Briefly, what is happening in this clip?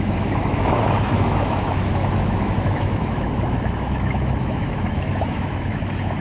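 Floodwater running, in three separate clips that cut in abruptly, each louder than the one before. The last and loudest has a steady low hum beneath the rush of water.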